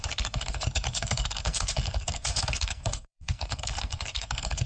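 Ballpoint pen writing on lined notebook paper: a dense run of quick scratching strokes and taps against the page. It drops out for an instant about three seconds in, then carries on.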